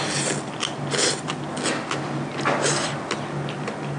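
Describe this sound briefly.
Close-up eating sounds: crunchy chewing and biting with irregular sharp clicks and short crackles, typical of chewing crisp raw vegetables. A faint steady low hum runs underneath.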